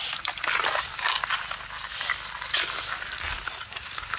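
Someone moving on foot through vegetation: irregular rustling and crackling, with a few sharper snaps near the end.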